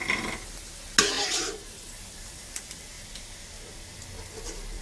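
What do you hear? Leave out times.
Peanuts frying in a little oil in a wok with a faint sizzle.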